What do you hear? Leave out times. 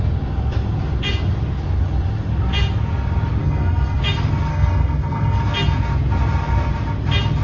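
Westinghouse traction elevator, modernized by ThyssenKrupp, travelling upward at speed, heard from inside the cab.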